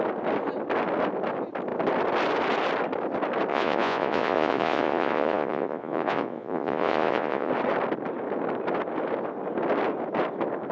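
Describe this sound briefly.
Wind buffeting the microphone.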